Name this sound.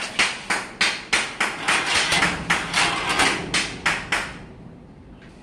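knocking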